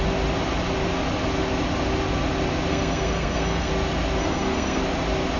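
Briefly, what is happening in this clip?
Inside a moving bus: the loud, steady hum of the saloon's ventilation fan over the running diesel engine.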